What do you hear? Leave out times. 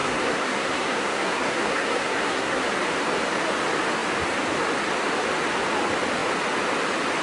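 Steady rushing of a waterfall, an even roar of falling water.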